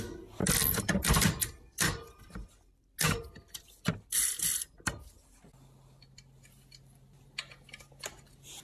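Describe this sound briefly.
Irregular clicks, rattles and rubbing from hand work on bicycle drivetrain parts, including the steel cogs of a bicycle cassette clinking as they are fitted onto the rear hub.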